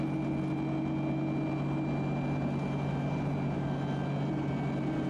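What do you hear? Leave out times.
Cummins diesel engine of a re-engined MAN 18.240 single-deck bus running steadily under way, heard inside the passenger saloon as a loud, even drone with fainter high-pitched whines above it.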